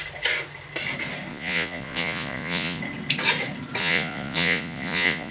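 A metal spoon scraping and stirring dry, crumbly food around a metal pan, with irregular rasping strokes about every half second.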